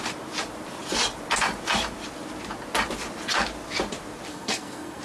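Irregular clicks and knocks of a circular saw being handled on a rough oak board as its blade depth is reset, a dozen or so sharp knocks with the saw's motor not running.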